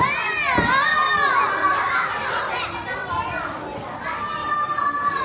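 Young children shouting and squealing as they play, high pitched cries that rise and fall, then a long held high shout starting about four seconds in.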